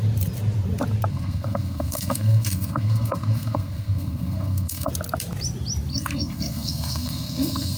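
A few sharp clicks and cracks over a steady low hum, then a bird chirping a quick run of short, high, rising notes a little after five seconds in.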